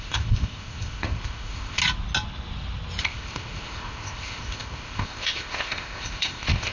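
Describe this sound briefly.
Scattered sharp clicks and knocks of hand tools and masonry being handled on a building site, some with a short metallic ring.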